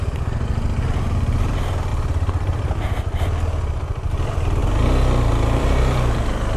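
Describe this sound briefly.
KTM 390 Adventure's single-cylinder engine running steadily at low revs while the motorcycle is ridden slowly.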